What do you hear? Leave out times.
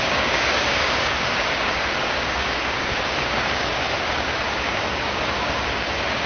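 A steady, even rushing noise with no separate events, swelling and easing slightly now and then.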